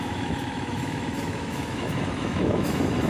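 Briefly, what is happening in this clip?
Motorcycle engine running steadily while riding along a road.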